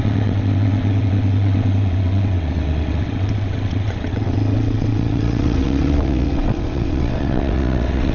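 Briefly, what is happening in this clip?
Motorcycle engine running as the bike is ridden over a gravel dirt road. The engine note changes with the throttle, over a steady rough noise of tyres on gravel and wind.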